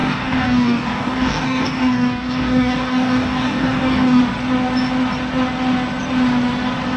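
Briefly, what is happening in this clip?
CLAAS Jaguar 940 forage harvester running under load while chopping grass: a loud, steady whine with its pitch dipping briefly a few times.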